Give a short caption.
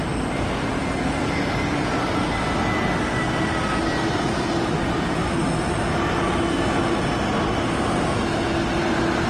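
Airbus A320 jet engines running loud, a dense roar with several slow whining tones gliding in pitch, growing gradually louder over most of the stretch.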